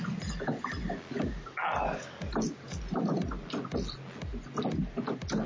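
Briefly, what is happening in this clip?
Water sloshing and slapping against a plastic fishing kayak's hull, with irregular small knocks and clicks of gear and rod while a fish is being fought.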